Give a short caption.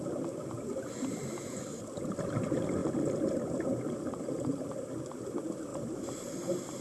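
Scuba diver breathing through a regulator, heard underwater.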